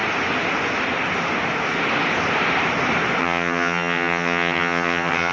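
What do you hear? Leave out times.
Steady noise of a large stadium crowd, heard through an old AM radio broadcast recording.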